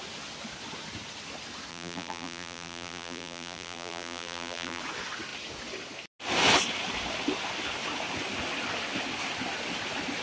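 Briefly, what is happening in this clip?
Small rocky waterfall: water rushing and splashing down over boulders in a steady, even hiss.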